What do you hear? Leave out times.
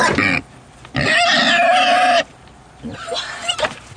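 Young pig squealing and grunting as it is grabbed and carried.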